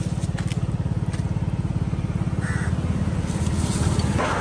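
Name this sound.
engine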